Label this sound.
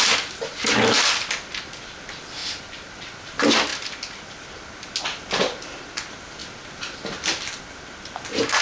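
puppy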